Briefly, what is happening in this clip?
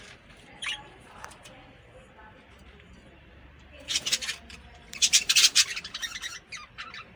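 Budgerigars giving short chirps.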